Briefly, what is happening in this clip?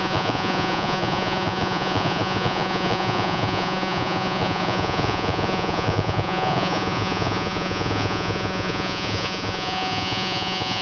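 Aquatic weed harvester's engine running steadily while its pickup conveyor lifts floating hydrilla out of the water.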